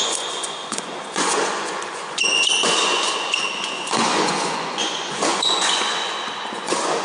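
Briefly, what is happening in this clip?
Tennis balls struck back and forth in a rally on an indoor hard court.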